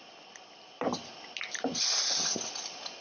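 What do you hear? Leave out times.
Wooden spoon stirring flour dumplings in a pot of boiling water.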